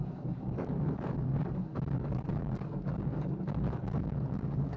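Glider touching down and rolling on its main wheel over a rough grass airfield: a loud rumble with many irregular knocks and rattles through the airframe.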